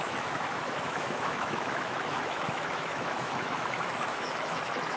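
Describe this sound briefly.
Steady flowing and splashing water, a small waterfall running into a pool.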